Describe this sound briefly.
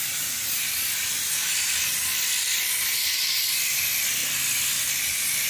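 Compressed air hissing steadily through a Raptor bedliner spray gun, the liner bottle screwed onto the gun, as it sprays a light texture coat of bedliner.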